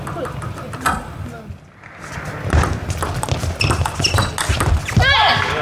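Table tennis rally: a sharp crack of a ball on racket and table about halfway through, then a run of lighter ball clicks. Near the end a player gives a loud shout as the point is won.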